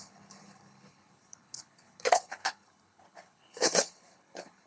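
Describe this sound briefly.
Mustard seeds spluttering in hot oil in a pan.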